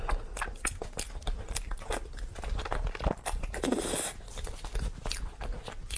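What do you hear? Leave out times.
Close-miked ASMR eating sounds: a person chewing and biting spoonfuls of cream-topped cupcake, with many small wet clicks and smacks.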